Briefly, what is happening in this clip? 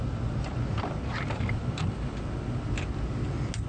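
Scattered plastic clicks, knocks and rattles as a BMW E90 335i coolant expansion tank and its hoses are pushed into place by hand, over a steady low background rumble.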